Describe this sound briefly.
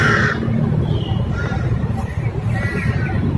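Crows cawing now and then, with smaller birds chirping.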